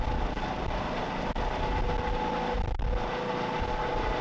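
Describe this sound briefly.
Airbus H135 P3 helicopter lifting off and climbing overhead, its twin Pratt & Whitney PW206B3 turboshaft engines and rotors at take-off power: a steady turbine whine with two held tones over a constant rushing noise, with a gusty low rumble underneath.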